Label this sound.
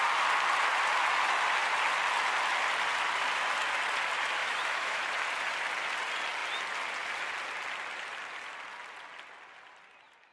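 applause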